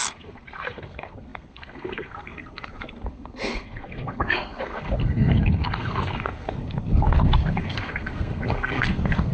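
Water splashing and sloshing while a large white-spotted char is played on a fly rod, with a short loud hissing splash at the start, another about three and a half seconds in, and scattered small clicks and knocks.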